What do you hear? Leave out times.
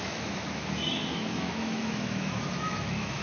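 Steady road traffic noise: passing vehicles' engines and tyres.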